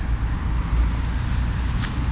Kamogawa river, Kyoto - walk along